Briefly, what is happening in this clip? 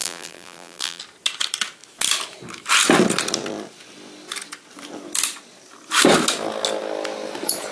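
Metal-wheeled Beyblade spinning tops clattering around a plastic stadium, with repeated sharp clacks as they strike each other and the bowl wall.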